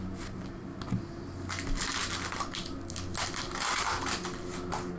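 Foil trading-card pack crinkling and tearing open in the hands, in rustling bursts about two seconds in and again from about three to five seconds in, loudest near four seconds. A faint steady hum sits underneath.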